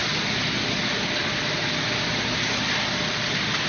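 Industrial rotary drum dryer running: a steady, even machine noise with no breaks or changes.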